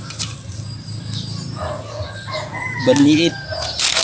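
A rooster crowing faintly in the distance, over quiet rural ambience. About four seconds in comes a short, louder rustle of handling.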